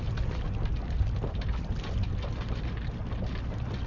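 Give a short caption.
Sailboat's auxiliary engine running steadily under motor, with wind and water noise.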